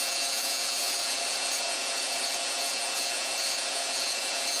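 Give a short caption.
Doosan CNC lathe running with its spindle turning at about 700 rpm: a steady machine noise with several held tones.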